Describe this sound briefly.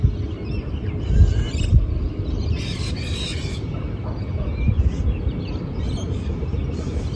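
Birds calling at intervals.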